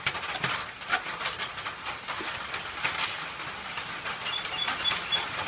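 Rain falling on the shed roof, with many scattered sharp clicks and taps, and a short run of high chirps about four and a half seconds in.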